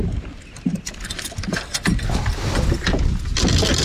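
Scattered knocks and clicks of fishing gear being handled on a bass boat's deck, over a low rumble. A rush of noise swells near the end.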